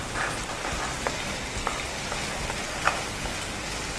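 Food sizzling in a frying pan over a gas flame as it is stirred with a spatula, with a few sharp clicks of the spatula against the pan.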